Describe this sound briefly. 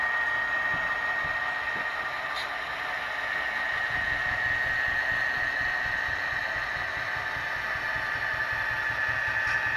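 Sound-equipped HO scale diesel locomotive playing its recorded diesel engine sound through a small onboard speaker: a steady, thin running sound with little bass and a steady high-pitched whine over it.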